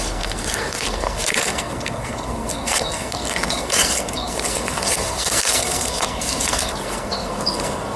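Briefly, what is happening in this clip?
Hands handling the pages of a book.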